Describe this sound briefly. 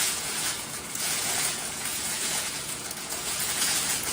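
Cellophane wrap crinkling and rustling as it is gathered and handled around a gift box, over a steady hiss.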